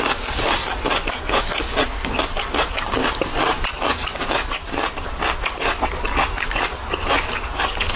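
Wet mouth sounds of eating braised beef bone marrow: sucking and slurping the soft, oily marrow and chewing it with lip smacks, a rapid run of small wet clicks several times a second.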